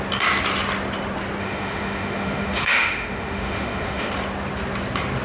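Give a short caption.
A small hard plastic toy clattering on a tile floor as a cat bats at it.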